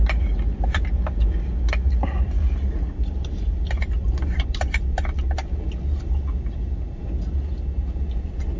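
A spoon scraping and clicking against the inside of a plastic insulated food jar as the last of the soup is scooped out, in irregular short clicks and scrapes. Underneath runs the low, steady hum of the truck's engine idling.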